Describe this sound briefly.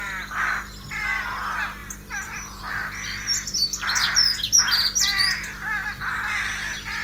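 Many wild birds singing and calling at once, a garden bird chorus of overlapping chirps, trills and phrases.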